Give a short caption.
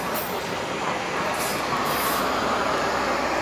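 Argo Dwipangga passenger train coaches rolling past close by.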